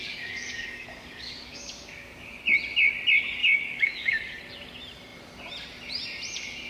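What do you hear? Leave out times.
Songbirds chirping and trilling.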